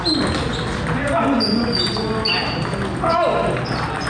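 Table tennis ball clicking off paddles and the table in a rally, a sharp hit every second or so, with voices talking in the echoing hall.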